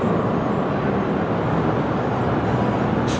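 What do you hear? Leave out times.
Steady city street traffic: cars and a truck running and passing through an intersection, with engine hum underneath.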